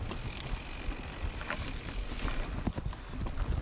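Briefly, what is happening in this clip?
Mountain bike descending rocky singletrack: wind buffeting the handlebar-mounted camera's microphone in a steady low rumble, with frequent short rattles and knocks from the tyres and bike jolting over rocks.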